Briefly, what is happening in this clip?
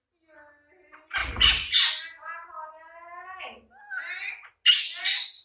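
Baby macaque crying in distress: short, sharp, high-pitched shrieks and brief squeaky calls, broken by silent gaps.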